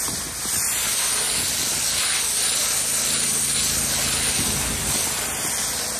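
Pressure washer wand blasting a high-pressure water jet onto brick steps: a steady hiss of spray, with a low steady hum underneath.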